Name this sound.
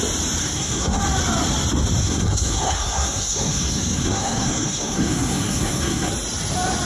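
human voice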